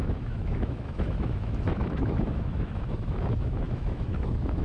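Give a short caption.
Heavy wind buffeting on the camera microphone from a bike riding fast down a rough dirt trail, with the rattle and knocks of the bike over bumps.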